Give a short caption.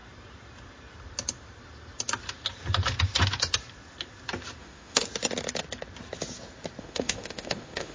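Typing on a Logitech computer keyboard: several short runs of keystrokes with pauses between, and occasional single clicks.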